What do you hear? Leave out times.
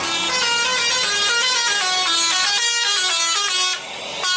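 Indonesian tour buses' telolet basuri horns playing quick multi-note tunes, the notes stepping up and down in several bursts.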